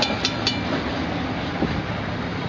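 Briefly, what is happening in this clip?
Loaded hopper wagons of a freight train rolling past, steel wheels clattering over the rail joints.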